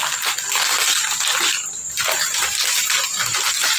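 A plastic courier mailer bag crinkling and crackling irregularly as fingers pick and tug at it to get it open, with a short lull about halfway through.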